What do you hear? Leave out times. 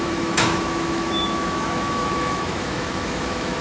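Baling-plant machinery running with a steady hum and constant tones.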